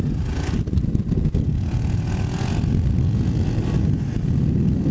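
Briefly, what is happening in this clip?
Honda ATC250SX three-wheeler's engine running steadily while riding along, with gusts of wind noise on the microphone.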